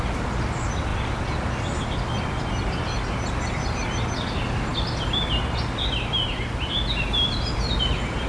Victoria St, Kingston, ON, Canada - My Backyard 12:16pm
This is the sounds of my backyard :)
Pretty peaceful am I right